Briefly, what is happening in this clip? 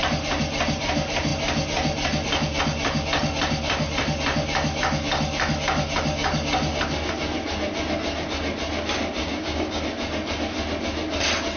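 Power hammer striking rapidly and evenly on the red-hot end of a steel pipe, forging it down.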